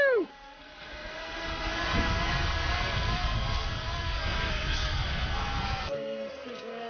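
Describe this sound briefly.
Zipline trolley pulleys running along the steel cable.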